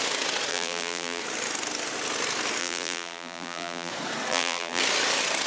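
Motorcycle engine running loudly on the floor of a Wall of Death drome with a rapid, rattling exhaust. It falls back for about a second midway, then picks up again near the end.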